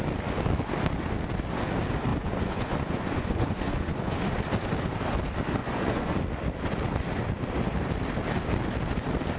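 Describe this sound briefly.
Steady wind rushing and buffeting over the microphone of a camera on a moving motorcycle, with road and vehicle rumble underneath.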